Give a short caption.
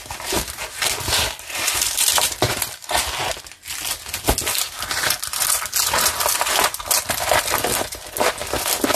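Plastic-covered diamond-painting canvas crinkling as it is handled and rolled over.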